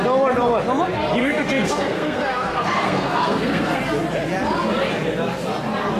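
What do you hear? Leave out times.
Crowd chatter: many people talking at once in a large hall, steady throughout.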